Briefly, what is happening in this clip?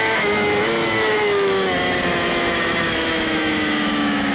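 BMW S1000RR inline-four engine heard onboard at racing speed over wind noise.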